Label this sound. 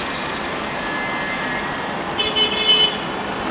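background noise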